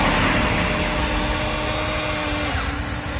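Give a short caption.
Electric motors of a Huina radio-controlled toy excavator whining as it works.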